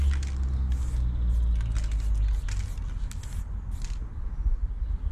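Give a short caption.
Aerosol spray-paint can hissing in many short, separate bursts as paint goes onto a wall, over a low steady rumble.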